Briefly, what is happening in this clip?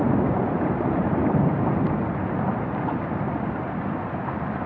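Steady low rumbling noise with no clear tone, part of an ambient soundscape.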